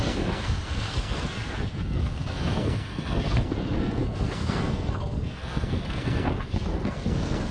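Wind buffeting the microphone in a steady, gusty rush while skiing downhill.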